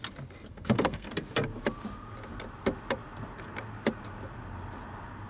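Hands handling and opening a cigarette pack: a string of sharp, irregular clicks and crackles.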